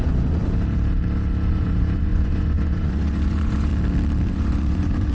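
Royal Enfield 650 parallel-twin motorcycle engine running at a steady cruise, with wind rushing over the rider's microphone.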